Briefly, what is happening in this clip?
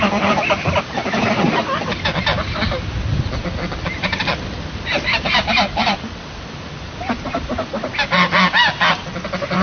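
Domestic geese honking in repeated bursts of rapid calls, with short pauses between the bursts.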